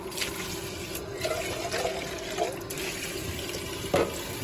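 Kitchen tap running, its stream splashing onto canned white hominy in a plastic colander in a stainless steel sink as the hominy is rinsed. A single sharp knock about three and a half seconds in.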